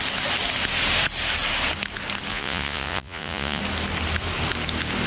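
Heavy rain pouring onto a street and pavement, a dense steady hiss. A low hum joins in and grows louder in the second half.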